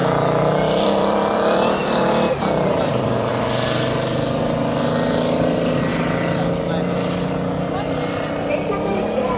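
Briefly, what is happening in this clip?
Type 87 self-propelled anti-aircraft gun's diesel engine running as the tracked vehicle drives, its revs rising and falling again and again, with a thin high whine wavering above it.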